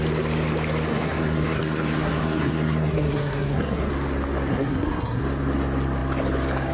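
Motorboat engine running at a steady speed, its pitch dropping slightly about three seconds in, over a hiss of water.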